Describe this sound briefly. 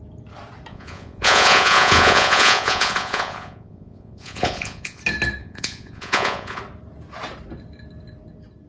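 Fork and ceramic plates clinking and tapping on a wooden table.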